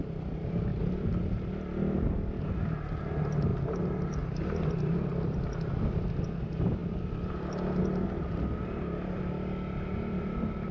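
Motorcycle engine running steadily under way, its pitch rising and falling a little with the throttle.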